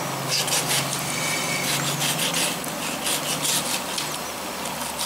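Kitchen knife cutting cucumber strips into sticks on a plastic cutting board: faint, irregular soft clicks as the blade goes through and meets the board.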